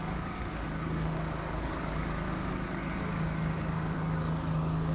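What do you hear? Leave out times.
Urban street traffic: a steady engine drone with the low rumble of passing vehicles.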